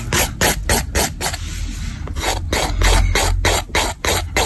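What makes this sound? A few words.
nail file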